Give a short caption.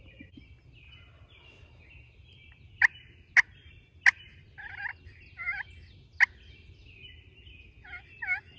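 Hunter's turkey call sounding hen yelps: two loud runs of about ten evenly spaced yelps each.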